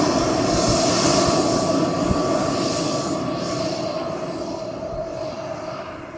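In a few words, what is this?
model jet engine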